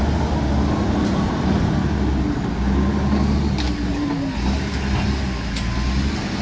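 Off-road 4x4's engine running at low revs, its pitch rising and falling a little, with a couple of brief knocks.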